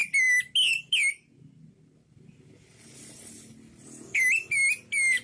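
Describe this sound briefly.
Orange-headed thrush (anis merah) singing in the loud, clear 'ngeplong' style: two short phrases of loud whistled notes.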